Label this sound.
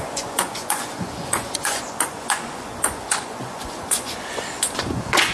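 ping-pong ball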